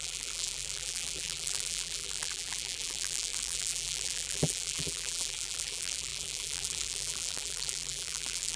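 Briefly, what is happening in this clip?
Food sizzling steadily in oil in a frying pan, with a few light clicks of a utensil against the pan.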